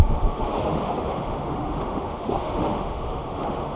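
Small waves washing onto a sandy shore, a steady rushing noise, with some wind buffeting the microphone.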